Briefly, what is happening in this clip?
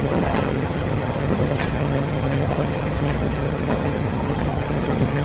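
Diesel railcar running along the line: a steady low rumble with scattered clicks and knocks of the wheels over rail joints.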